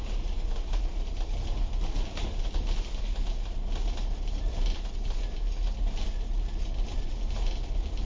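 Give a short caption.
Volvo B9TL double-decker bus's six-cylinder diesel engine running, heard from inside the bus as a steady low rumble.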